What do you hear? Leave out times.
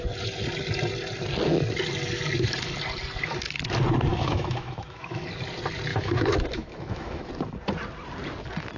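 Water splashing and gurgling in a bass boat's livewell as fish are lifted out of it, in uneven surges over a faint steady hum.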